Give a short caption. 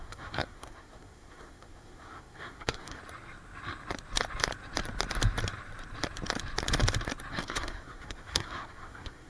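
Mountain bike descending a dirt forest trail.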